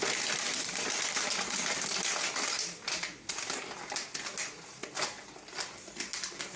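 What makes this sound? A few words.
wrapping paper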